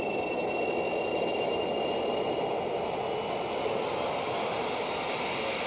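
Steady rumbling roar, like a large machine or vehicle in motion, with a faint thin high whine held over it.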